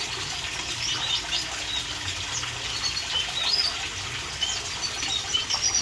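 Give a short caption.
Small aviary birds chirping and tweeting in short, scattered calls, over a steady trickle of running water.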